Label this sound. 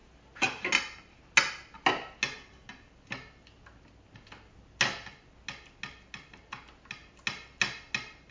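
spatula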